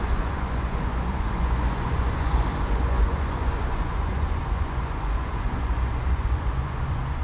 all the mornings of the ... - may 6 2013 mon
Maribor, Slovenia